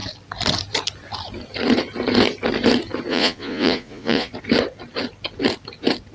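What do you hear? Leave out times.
Crunching and chewing of crispy Roumi-cheese bread crisps: many sharp crunches from repeated bites.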